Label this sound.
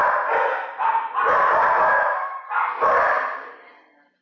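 dog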